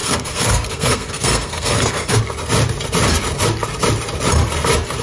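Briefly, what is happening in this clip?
A chunk of raw white cabbage grated on a stainless-steel box grater.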